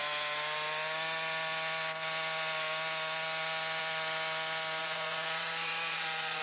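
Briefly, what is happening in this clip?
Two-stroke chainsaw running at high revs while cutting into a log.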